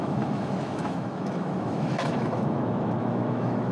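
Steady road and drivetrain hum heard from inside the cabin of a Citroen C5X on the move, with a single short high chirp about halfway through.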